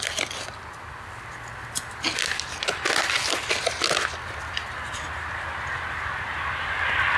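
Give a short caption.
Freeze-dried meal pouch being torn open and handled.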